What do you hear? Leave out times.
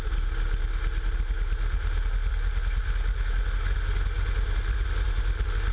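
American Champion Scout bush plane's piston engine idling steadily, with a constant drone.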